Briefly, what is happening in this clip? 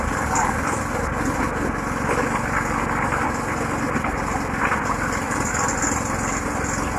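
A small engine running steadily in the background.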